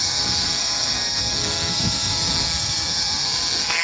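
Ignition coil tester firing an NGK resistor spark plug, a steady electric buzz of rapid repeated sparks across the plug gap.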